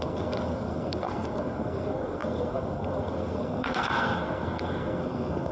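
A baseball bat meeting a batting-practice pitch: a short cluster of sharp cracks about three and a half seconds in, with a single click about a second later, over a steady murmur of distant voices.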